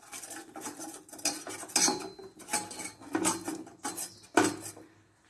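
Steel spoon stirring caramelized sugar syrup in a stainless steel saucepan, scraping and clinking against the pan in irregular strokes, the loudest about three-quarters of the way through.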